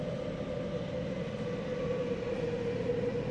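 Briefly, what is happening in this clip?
Inside a Tokyo Metro 9000 series subway car running through a tunnel.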